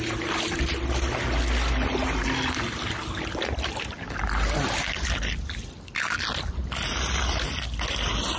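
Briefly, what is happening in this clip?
Floodwater draining and swirling into a street storm drain just unclogged of leaves: a steady rush of water.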